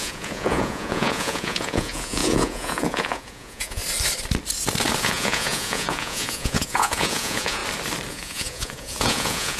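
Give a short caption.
Dyed gym chalk chunks being crushed and crumbled by hand into powder.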